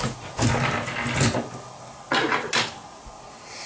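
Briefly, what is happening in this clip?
Plastic K'nex pieces clicking together and the model knocking on a wooden tabletop, a scatter of about eight sharp clicks and taps.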